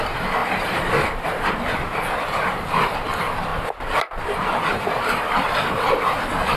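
Kitchen knife slicing through raw chayote held in the hand, making light scraping cuts over a steady rumbling hiss.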